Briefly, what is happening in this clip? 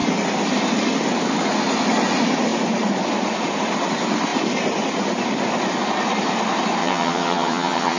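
A passenger train passes close by.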